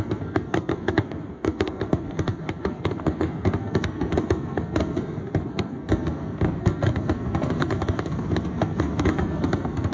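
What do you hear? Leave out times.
Aerial firework shells bursting into crackling gold stars.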